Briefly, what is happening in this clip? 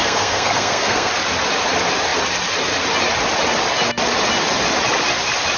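Shallow mountain stream running steadily over stones, a continuous rushing and babbling of water.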